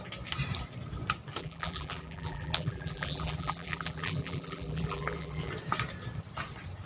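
Irregular crackling and snapping of dry leaves and twigs as the monitor lizard is handled and set down in leaf litter, over a low rumble of handling noise. Faint bird calls sound in the background.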